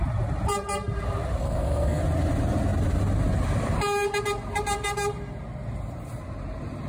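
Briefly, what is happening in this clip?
Lorry tractor units driving past with their diesel engines running, and truck horns sounding: a brief toot, another short one.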